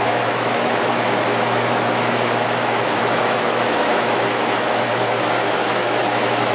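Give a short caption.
Large vane axial flow fan running at steady speed: a loud, constant rush of air over a low hum with several steady tones above it.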